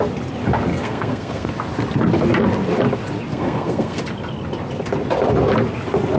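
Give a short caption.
Scattered knocks and rustling from work in a small boat among water hyacinth: a pole and net fish traps being handled against the hull, with brief voices in between.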